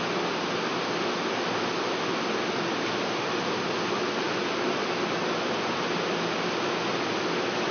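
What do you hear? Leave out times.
Steady, loud rushing noise with an even hum underneath from a standing NJ Transit bilevel train at the platform, its onboard equipment running while the train waits.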